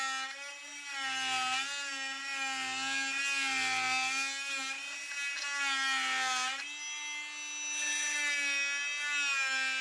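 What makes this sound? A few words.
oscillating multi-tool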